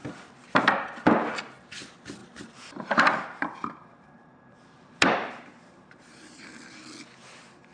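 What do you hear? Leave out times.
Pieces of wood being handled in a workshop.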